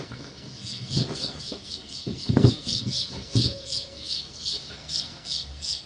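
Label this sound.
bird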